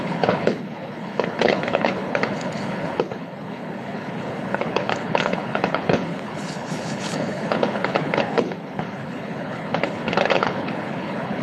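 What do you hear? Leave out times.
Aerial fireworks shells bursting.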